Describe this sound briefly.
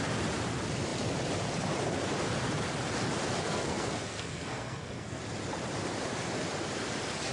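Sea surf.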